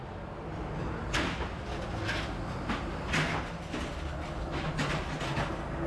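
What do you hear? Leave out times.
Ghost-train car rolling along its track with a steady low rumble, broken by several sharp knocks and bangs as it pushes through the exit doors.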